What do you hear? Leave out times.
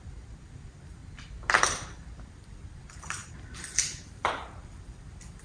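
A few scattered footsteps scuffing on a debris-strewn floor: about five short scuffs.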